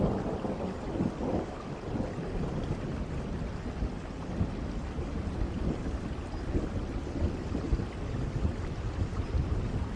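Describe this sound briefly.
Steady rain with low rolling rumbles of thunder.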